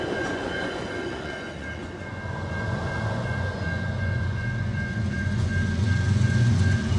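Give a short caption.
Metra bilevel commuter cars rolling past a grade crossing while the crossing bell rings steadily. The rumble fades.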